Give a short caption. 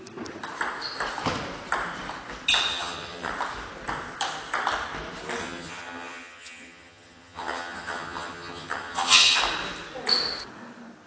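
Table tennis rallies: the celluloid ball clicking off bats and table in quick alternation.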